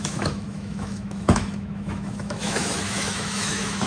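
Cardboard box being opened by hand: a sharp knock about one and a half seconds in, then rustling and scraping of the cardboard lid and packaging.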